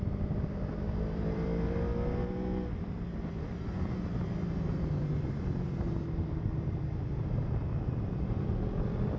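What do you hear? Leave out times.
2014 Yamaha YZF R1's crossplane inline-four engine at speed, with wind noise on the microphone.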